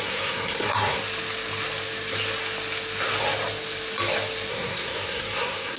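Chopped beef and tripe sizzling in a pot as a spoon stirs them, with a few sharp scrapes of the spoon against the pot. The meat is frying dry in its seasoning powder, with no water added yet.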